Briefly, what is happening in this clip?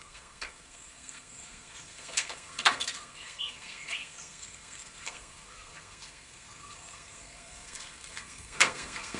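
Young monkeys moving about on corrugated roofing sheets: a few sharp knocks and rattles.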